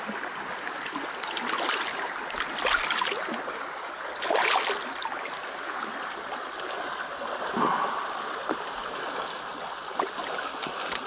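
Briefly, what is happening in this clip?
Spring creek water flowing steadily, with several short bursts of splashing from a hooked trout thrashing at the surface.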